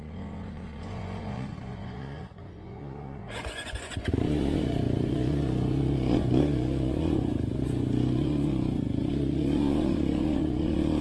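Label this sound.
dirt bike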